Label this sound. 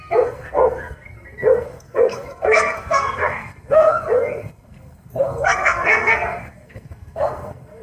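dog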